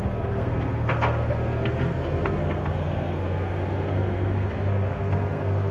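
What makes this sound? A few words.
boat engine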